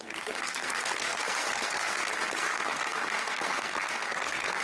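Audience applause, breaking out suddenly and building to a steady level of dense clapping within about a second.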